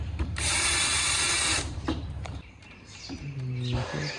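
Bosch 12 V cordless drill driver running in a short burst of about a second, driving a screw into a PVC frame; the burst starts about half a second in.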